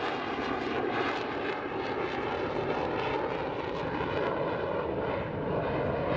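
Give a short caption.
Swiss Air Force F/A-18 Hornet's twin General Electric F404 jet engines running loud and continuous in a display flight, the tone wavering and shifting throughout.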